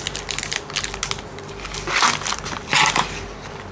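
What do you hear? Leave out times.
Crumpled packing paper and a cardboard parts box rustling and crinkling as a hand rummages inside it. It is an irregular run of crackles.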